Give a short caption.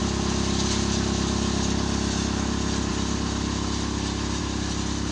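Tractor engine driving a cutter thresher that is threshing soybean.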